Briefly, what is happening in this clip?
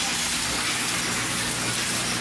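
Automatic snack-bag packing machine running: a steady mechanical hiss and hum, with faint regular clicks from the bag-making cycle.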